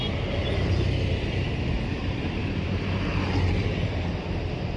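Street traffic going by: a car and then a motor scooter passing, over a steady rush of tyres and engines.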